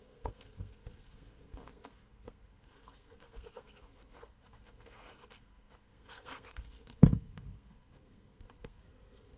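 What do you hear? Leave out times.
Card stock rustling and scraping on a cutting mat as die-cut card circles are glued and pressed together into layers.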